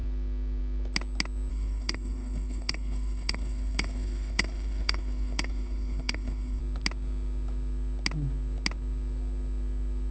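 Computer mouse clicking about a dozen times, sharp single clicks roughly half a second apart, over a steady electrical hum. A faint high whine joins about a second in.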